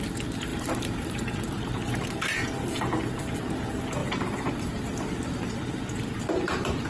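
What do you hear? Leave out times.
Eggs frying in hot oil in a nonstick frying pan: a steady sizzle, broken a few times by short sharp clicks and crackles as more eggs are cracked into the pan.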